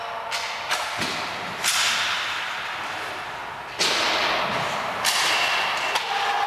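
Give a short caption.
Ice hockey sticks cracking against pucks as skaters shoot on a goaltender, about five sharp cracks, each echoing through the rink.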